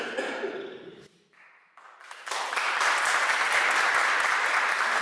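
Audience applauding: a brief lull after a few words, then a dense burst of clapping from a crowd that starts about two seconds in and stays loud.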